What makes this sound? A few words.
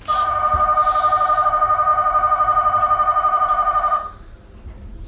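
departure bell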